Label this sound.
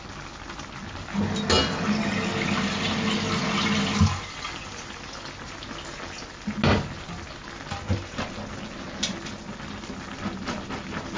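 pouring water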